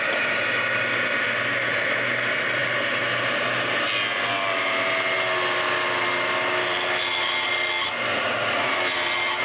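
Proxxon miniature benchtop table saw running alongside its dust-extraction vacuum, ripping a board of lumber. About halfway through, the tone drops a little as the blade takes the cut.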